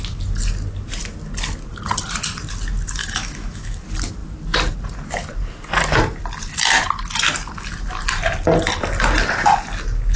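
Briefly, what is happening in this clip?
Belgian Shepherd Groenendael chewing a chicken drumstick, the bone crunching in a dense, irregular run of sharp cracks.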